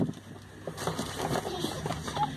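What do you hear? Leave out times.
Boxed cosmetics and plastic packaging being handled and rummaged through: crinkling with many small knocks and clicks, over a faint steady low hum.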